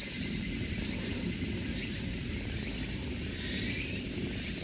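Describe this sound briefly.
Steady high-pitched chorus of insects.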